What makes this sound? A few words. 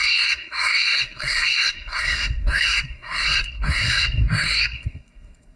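predator call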